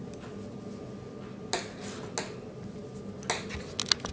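Knitting needles clicking softly and irregularly as stitches are worked, a few light taps spaced a second or so apart.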